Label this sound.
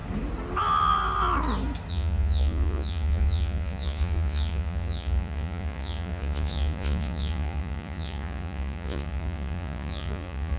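cat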